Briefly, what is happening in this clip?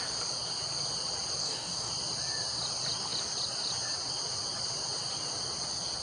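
Steady forest insect chorus, a continuous high-pitched trilling made of several overlapping tones.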